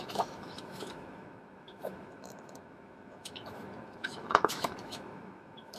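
Pages of a paper photo-book album being flipped and handled: faint, irregular paper flicks and rustles, with a brief vocal sound from the person about two-thirds of the way through.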